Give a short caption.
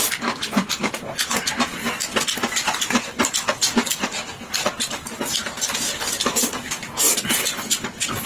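Close-miked eating of noodles: rapid wet slurps, chewing and smacking mouth sounds, one quick noise after another.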